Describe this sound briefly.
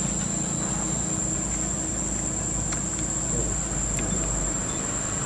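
Steady, high-pitched insect buzz held unbroken throughout, over low outdoor background noise.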